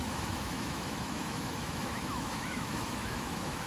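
Steady rush of pumped water from a surf-simulator wave pool, a thick sheet of water pouring up the slope and breaking into white foam without letup.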